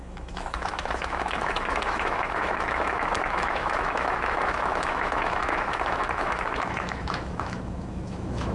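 A crowd applauding at the close of a speech. The clapping builds about half a second in and dies away near the end.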